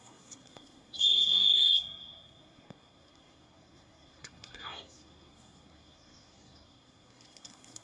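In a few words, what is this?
whistle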